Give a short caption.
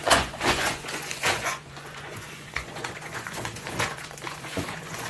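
A bag crinkling and rustling, with many small irregular clicks and rattles of handling.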